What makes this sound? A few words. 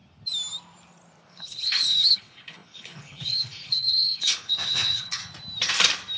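dog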